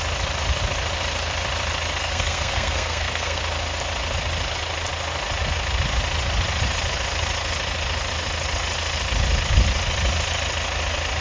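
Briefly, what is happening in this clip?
Small engine of a motorized spray pump running steadily, feeding a hand lance that sprays a fine mist, with a gusting low rumble underneath.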